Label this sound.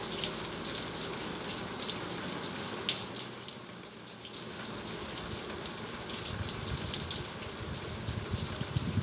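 dripping water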